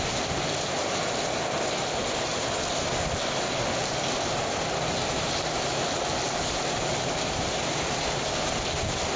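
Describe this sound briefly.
Rain pouring down, a loud steady hiss with no breaks.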